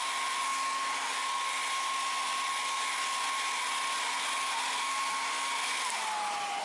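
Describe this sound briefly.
Hair dryer blowing hot air onto a TV's main circuit board: a steady rush of air with a motor whine.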